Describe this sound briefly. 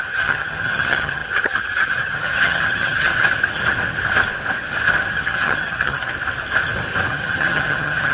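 Water rushing and splashing against a windsurf board as it sails across choppy water, with wind buffeting the microphone.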